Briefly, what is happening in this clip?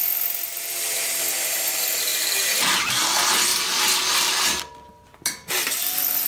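Cordless drill boring through a steel tube: the motor spins up with a whine whose pitch dips as the bit bites into the metal.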